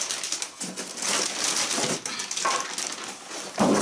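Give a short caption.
Plastic bag rustling and polystyrene foam packing blocks scraping and creaking as a heavy inkjet printer is pulled free.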